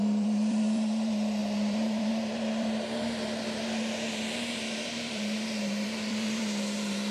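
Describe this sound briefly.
Pulling tractor's engine running flat out under load as it drags the weight sled.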